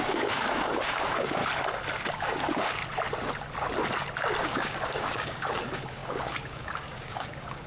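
Footsteps wading through a shallow stream, each step a short splash, about two a second, growing fainter as the walker moves away.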